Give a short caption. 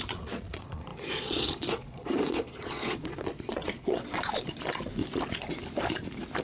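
Close-miked mouth sounds of eating sauce-covered Korean street food: chewing and crunching, with many sharp crunches at irregular intervals.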